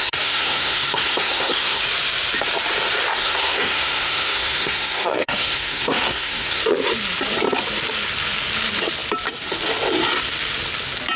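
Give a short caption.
Boiled fusilli pasta being stirred into hot tomato masala in a large metal pot with a perforated steel skimmer ladle: a steady sizzle, broken by irregular scrapes and clinks of the ladle against the pot.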